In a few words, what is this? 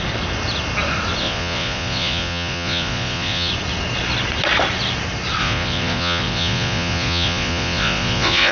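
skateboard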